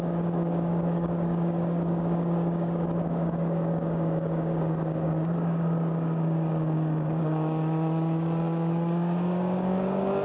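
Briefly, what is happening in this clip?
Suzuki GSX-R600's inline-four engine running at a steady cruise, heard with wind rush from an onboard camera.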